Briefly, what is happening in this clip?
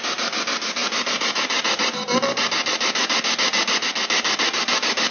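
Radio static from a spirit box, a radio sweeping rapidly through stations, played loudly through a JBL portable speaker.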